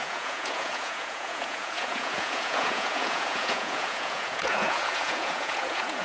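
Rushing water of a shallow river rapid, a steady hiss, with splashing from people wading and swimming through the current and a slightly louder splash a little before five seconds in.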